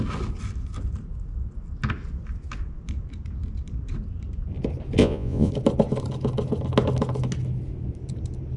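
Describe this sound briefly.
Hands fitting a light socket back into place: scattered clicks, scrapes and knocks of small hardware being handled.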